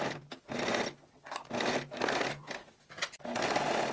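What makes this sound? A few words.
sewing machine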